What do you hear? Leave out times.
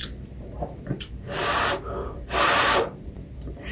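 Close-up eating sounds: a run of short, sharp clicks from chewing and chopsticks.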